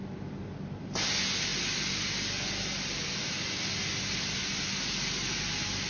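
Automatic cleaning and degreasing machine humming steadily; about half a second in, a loud, steady hiss starts suddenly and runs while the cabinet's front door lifts open, swelling louder just at the end.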